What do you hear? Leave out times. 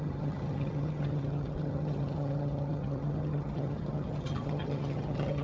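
Hidromek hydraulic excavator's diesel engine running steadily under load, heard from the operator's cab, with the bucket scraping and digging through soil.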